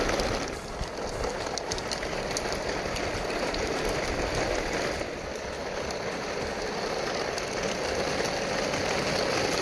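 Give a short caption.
Plastic wheels of a line of toy dump trucks rolling over rough concrete.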